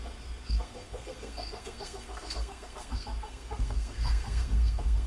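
Chickens clucking, a steady run of short low clucks, under a low rumble that swells from about four seconds in.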